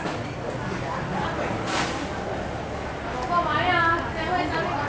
Changshou St., Sanchong Dist., New Taipei City - Walking in the traditional market
Walking in the traditional market
Sony Hi-MD MZ-RH1 +Sony ECM-MS907